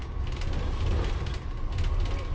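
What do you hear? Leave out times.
Dennis Trident Optare Olympus double-decker bus under way, heard from inside: a low diesel engine drone with frequent rattles and knocks from the body and fittings.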